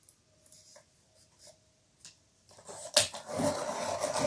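A Castle Arts coloured pencil being sharpened. Near silence at first, then about three seconds in a rough rasping scrape of wood and lead being shaved, which grows louder toward the end.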